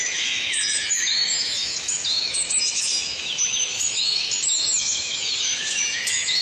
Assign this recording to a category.
Soundscapes > Nature